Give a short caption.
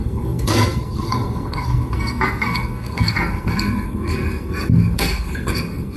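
A metal spoon stirring milk and honey in a small bowl, clinking against the sides in scattered light taps.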